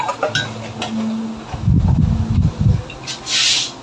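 Canned pineapple tidbits tipped out of the tin into a stainless mesh strainer over a metal bowl: light metal clinks of the can against the strainer, a few dull low thuds about two seconds in as the fruit drops out, then a short rushing splash of juice near the end.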